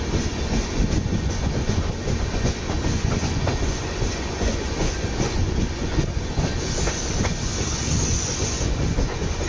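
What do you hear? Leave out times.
Train running along the track.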